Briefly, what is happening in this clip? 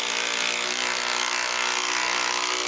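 Cordless drill running against the wooden frames and planking of a boat hull.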